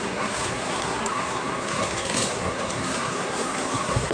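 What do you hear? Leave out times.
Handling sounds of mesh running shoes being taken from their box and paper wrapping and set down on the floor.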